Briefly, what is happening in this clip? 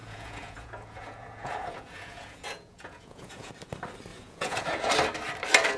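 Sheet-metal cabinet of an HP 430C microwave power meter being slid off its chassis: metal scraping and clinking.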